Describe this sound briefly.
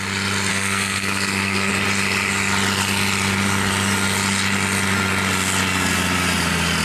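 Diesel tractor engines working in the field, heard in several short clips one after another: a New Holland pulling a harrow, a red tractor towing a slurry tanker, and a New Holland towing a slurry tanker.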